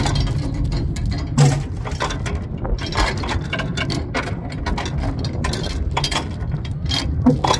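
Tie-down chains and a ratchet load binder being worked to secure a truck on a trailer deck: rapid irregular metallic clicks and clanks of the binder and chain links, over a steady low rumble.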